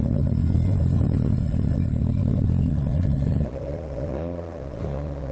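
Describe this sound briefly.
Off-road 4x4 competition vehicle's engine running steadily at high idle.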